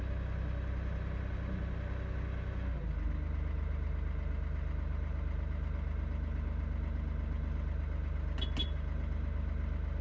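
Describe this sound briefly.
Massey Ferguson 1835 tractor's diesel engine running steadily, heard from inside the cab, working to pull field fencing tight. Its note changes a few times as the load shifts.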